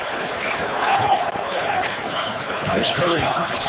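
Basketball game broadcast playing quietly in the background: a ball bouncing on the court over crowd noise, with a faint commentator's voice and short squeaks.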